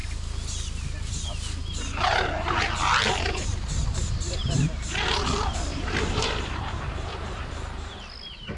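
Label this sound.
elephant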